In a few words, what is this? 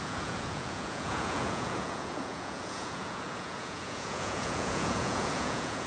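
ambient noise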